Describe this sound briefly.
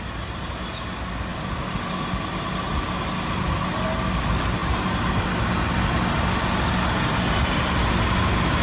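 Outdoor background noise.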